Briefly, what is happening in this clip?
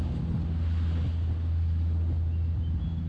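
Charter fishing boat's engine running steadily under way, a loud, even low drone.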